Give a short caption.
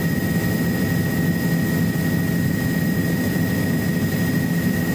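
Helicopter cabin noise in flight: a steady engine and rotor drone, with a constant high whine over it.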